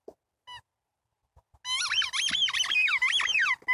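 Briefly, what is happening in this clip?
Weimaraner chewing a purple rubber Kong squeaky toy, setting off its squeaker again and again.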